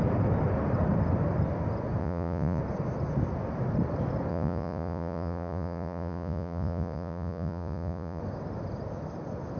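Boeing 737-200's Pratt & Whitney JT8D low-bypass turbofans at take-off power as the jet lifts off and climbs away: a broad rumble that fades steadily. An insect trills in quick high pulses twice in the background.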